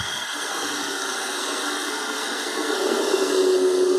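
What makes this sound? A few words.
cordless drill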